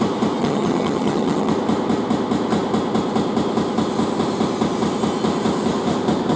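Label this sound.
hydraulic breaker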